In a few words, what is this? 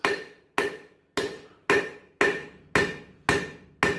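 hammer on anvil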